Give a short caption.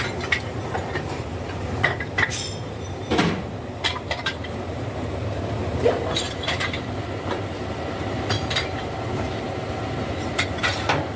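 Scrap metal pieces clanking and clinking irregularly as they are tossed into metal bowls and onto a scrap pile, over a steady machine hum.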